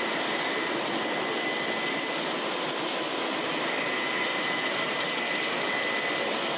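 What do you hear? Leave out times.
Sikorsky UH-60 Black Hawk helicopter running on the ground with its rotor turning. Its twin turboshaft engines give a steady, high turbine whine over a constant rushing noise.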